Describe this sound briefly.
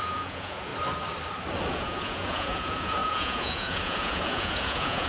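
Building demolition: heavy excavators working a concrete building.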